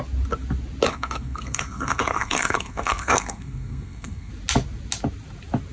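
Slime being worked and mixed with makeup, giving faint sticky crackles and clicks. They are densest about two and a half seconds in, followed by a few separate pops.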